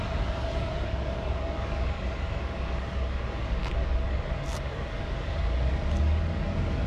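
Ducati Panigale V4S running steadily: a low uneven rumble under a steady whir, with a few short high ticks in the middle.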